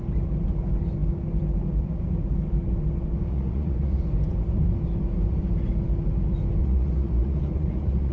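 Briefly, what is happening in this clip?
Jet airliner cabin noise while taxiing after landing: a steady low rumble with a constant mid-pitched hum.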